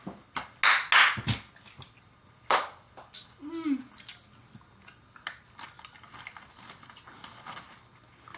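Mouth and eating sounds of someone chewing peach gummies: a few loud, sharp noises in the first three seconds, a short hummed 'mm' with rising pitch about four seconds in, then faint soft clicks of chewing.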